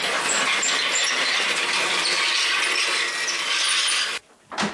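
Steel engine hoist with a Buick 364 Nailhead V8 hanging from it being pushed on its casters across a concrete floor: continuous clattering and rattling that stops abruptly about four seconds in. A single slam follows near the end.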